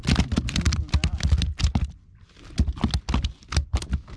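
A freshly landed fish thrashing on the boat's wooden deck boards, its body and tail slapping the planks in quick, irregular knocks, with a short pause a little past halfway.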